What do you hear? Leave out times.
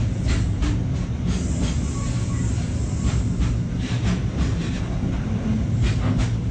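Electric commuter train running on the track: a steady low rumble with irregular clacks of the wheels over rail joints.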